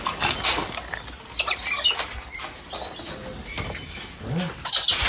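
Hanging steel chain curtain rattling and clinking as someone pushes through it, with a louder burst of jangling near the end.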